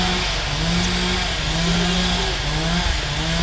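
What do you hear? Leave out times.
A chainsaw running.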